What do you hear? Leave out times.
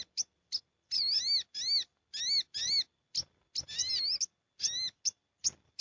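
A flock of olive-backed sunbirds (sogok ontong) calling together in a busy run of short, high, sharp chirps, one after another with little break.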